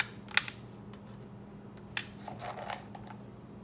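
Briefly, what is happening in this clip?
Plastic food packaging crinkling and rustling in several bursts as it is handled, with quieter stretches between, over a faint steady hum.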